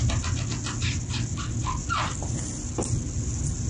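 Cavalier King Charles Spaniel licking: a quick run of faint wet smacks, about six or seven a second, then a short high squeak about two seconds in.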